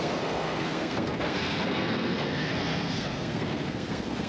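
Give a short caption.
Wind buffeting the microphone and water rushing past the hull of a small boat running at speed, with a steady engine drone underneath.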